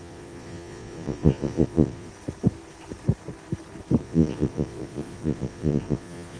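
Motorcycle running at low speed with a steady low hum. From about a second in, it is overlaid by many irregular dull thumps, some close together, some spaced out.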